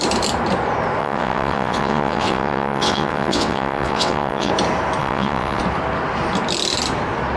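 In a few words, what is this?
ratchet wrench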